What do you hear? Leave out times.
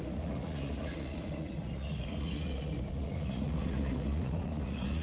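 Freight train of autorack cars rolling past close by: a steady loud rumble of steel wheels on rail.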